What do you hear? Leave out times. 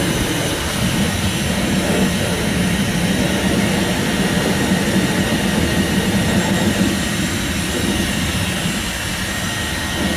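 Hand-held hair dryer blowing steadily, drying a dog's freshly washed fur.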